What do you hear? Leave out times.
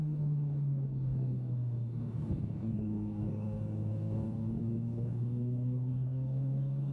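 Kawasaki Z900's inline-four engine riding through bends, its note falling as the throttle closes and climbing again as it pulls, several times over.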